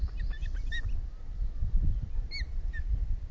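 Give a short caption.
Ospreys calling: short, high chirps, some single and some in quick runs, over a steady low wind rumble on the microphone.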